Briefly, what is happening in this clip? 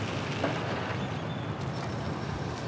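A vehicle towing a boat trailer rolling past slowly across pavement.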